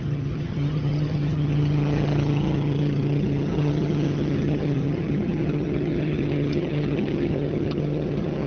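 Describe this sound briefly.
Roadside traffic beside a moving bicycle: motorcycles and cars running close by, their engine pitch sliding up and down as they pass.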